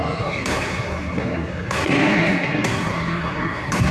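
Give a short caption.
Badminton play.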